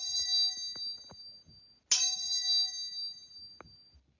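Two bell-like metallic dings about two seconds apart, each struck sharply and ringing out for a second or two, with a few faint knocks in between.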